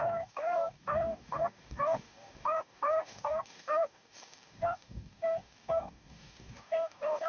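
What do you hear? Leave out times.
Beagles baying in quick, repeated short notes, the cry hounds give while running a rabbit's scent.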